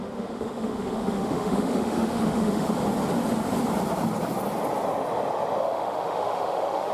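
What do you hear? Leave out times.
LMS Black Five steam locomotive 44871 comes through at speed with its train of coaches.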